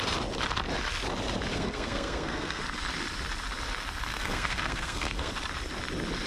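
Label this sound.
wind and tyres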